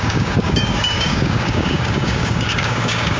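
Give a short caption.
Tractor engine running under load, driving a VOGEL NOOT TST 300 mulcher whose rotor is shredding young shoots and brush in the ground. It is a steady engine hum under continuous crunching and clattering from the mulcher.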